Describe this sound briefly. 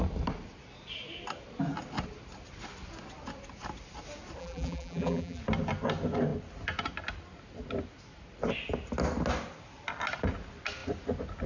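Small screws, a plastic mounting plate and a bracket being handled and fitted onto a telescope tube by hand: irregular clicks and taps.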